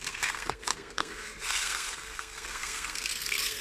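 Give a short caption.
Birdseed poured from a plastic bag through a rolled paper funnel into a plastic soda bottle: rustling and crinkling of the bag and paper.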